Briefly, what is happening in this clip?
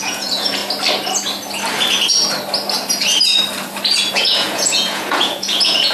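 Young European goldfinch singing.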